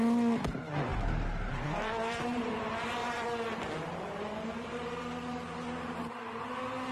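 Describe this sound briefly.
Ford Fiesta rally car's turbocharged four-cylinder engine revving hard up and down again and again as the car drifts, with tyres squealing.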